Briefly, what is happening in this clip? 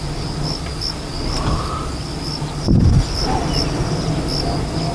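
Insects chirping in a steady, evenly pulsed high rhythm over a low rumble.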